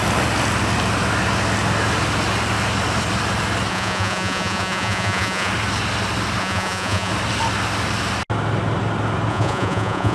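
Fire engine running steadily, a constant low engine hum under a steady hiss. The sound drops out for an instant about eight and a half seconds in.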